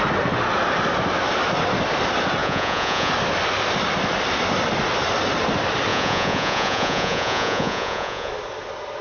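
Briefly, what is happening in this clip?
Freight train of container wagons passing fast over a level crossing, its wheels clacking in rhythm over the rail joints.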